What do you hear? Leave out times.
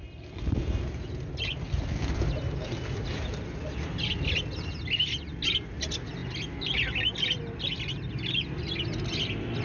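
Budgerigars chirping and chattering in an aviary: many short, high calls overlapping throughout, over a low rumble of the phone being handled.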